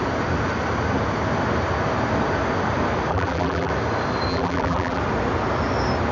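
Escalator running steadily: a continuous rumble from the moving steps and handrail, with a faint steady hum.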